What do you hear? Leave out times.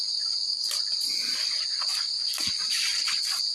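Steady high-pitched insect chorus droning without a break. A few soft clicks sound over it.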